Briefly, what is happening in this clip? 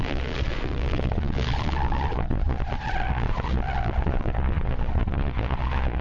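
Steady wind buffeting the microphone over the rush of choppy sea water, heavy in the low end.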